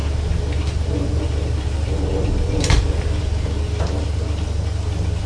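A 1963 Kone elevator car travelling down its shaft: a steady low rumble and hum, with a sharp click about two and a half seconds in and a few fainter ticks.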